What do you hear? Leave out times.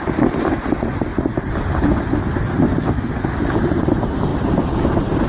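A sled sliding down a packed-snow track: a continuous, steady scraping rush of the sled over the snow, mixed with wind blowing on the phone's microphone.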